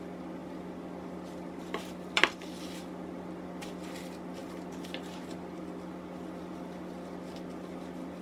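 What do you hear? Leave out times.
A steady machine hum, like an appliance or fan motor, with a few sharp clicks of a kitchen knife against a plastic-wrapped cutting board while raw chicken breast is sliced.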